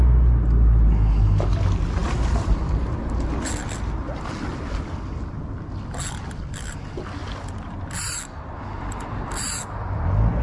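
Spinning reel's drag buzzing in about six short bursts as a hooked carp pulls line off it, over clicking from the reel and a steady low rumble.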